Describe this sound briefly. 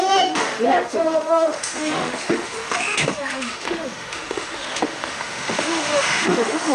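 Young children's voices, chattering and calling out in high, wavering tones.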